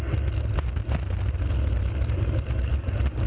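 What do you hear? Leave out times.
Engineless soapbox cart rolling fast downhill on asphalt: a steady low rumble from its wheels and from wind on the microphone.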